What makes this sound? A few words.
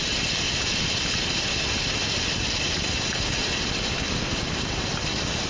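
firework fountain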